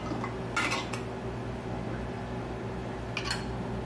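Light metal clicks of a canning lid being picked up from a china bowl with a magnetic lid wand and set on a glass jar's rim: a couple of clicks about a second in and another couple near the end.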